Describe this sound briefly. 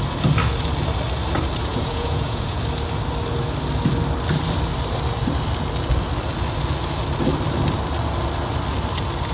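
Barbecue-sauce-glazed beef and chicken wings sizzling steadily on a wood-fired grill's iron grate, with a few faint pops.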